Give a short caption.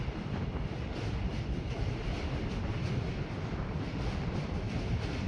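A New York City subway train running over the Williamsburg Bridge's steel tracks: a steady loud rumble with wheels clattering over the rail joints. A faint high whine comes and goes.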